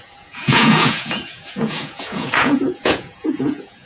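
Muffled laughing and wordless vocal sounds from people whose mouths are stuffed with marshmallows, with two sharp, breathy bursts near the end.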